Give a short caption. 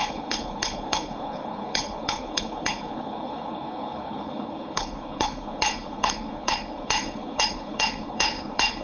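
Hand hammer forging hot O1 tool steel on an anvil.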